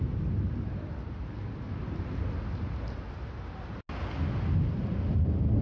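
Heavy tropical rain pouring steadily onto a paved courtyard, under a low rolling rumble of thunder that swells again in the second half. The sound cuts out completely for an instant a little after four seconds.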